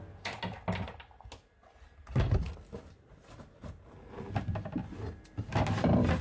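Knocks and clatters of unpacking in a small cabin: glass bottles set into a shelf holder, then a wooden cupboard door opened and shut, the loudest clatters about two and a half seconds in and near the end.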